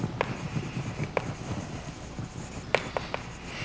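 Chalk writing on a blackboard: faint scratching with a few sharp taps of the chalk, one about half a second in, another about a second later, and a quick run of three about three seconds in.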